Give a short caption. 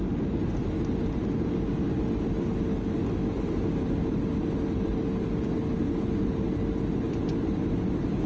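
Airbus A320neo cabin noise in flight: a steady rush of airflow and jet engine noise.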